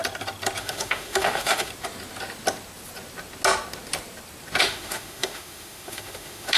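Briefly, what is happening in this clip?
Irregular small clicks and taps of ball link pliers and hard plastic and metal RC helicopter parts being handled as the tail push rod's ball link is worked onto its ball.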